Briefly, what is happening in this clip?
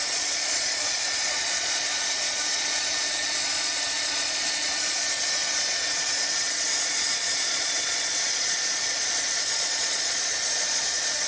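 CNC router spindle running at speed while its bit carves a relief pattern into wood: a steady whine over a constant high hiss of cutting.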